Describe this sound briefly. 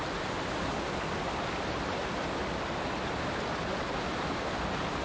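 Mountain stream rushing over rocks in small cascades: a steady, unbroken rush of water.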